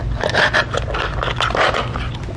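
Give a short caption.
Small cardboard box being worked open and a plastic lens cap pulled out of its insert by hand.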